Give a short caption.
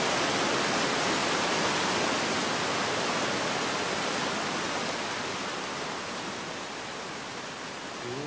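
Rushing whitewater rapids: a steady hiss of churning water that slowly gets quieter.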